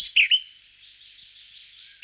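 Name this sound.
bird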